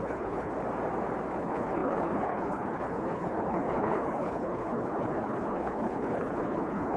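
Large arena crowd applauding and cheering steadily.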